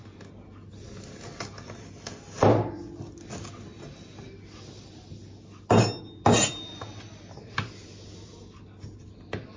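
A steel meat cleaver chopping through a carrot, the blade striking a hard countertop with a sharp, clinking chop. One loud chop about two and a half seconds in, two more close together about five and a half seconds in, and a few lighter taps between.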